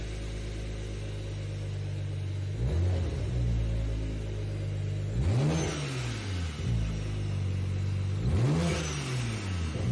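Toyota A90 Supra's B58 turbocharged inline-six, fitted with a DOCRace top-mount Precision turbo kit with external wastegates, idling on its first start and blipped three times: a short rev about two and a half seconds in, then two bigger revs a few seconds apart, each rising and falling back to idle with a rush of turbo and exhaust hiss.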